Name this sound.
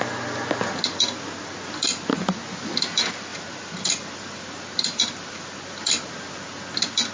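clock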